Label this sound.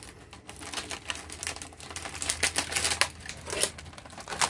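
plastic packaging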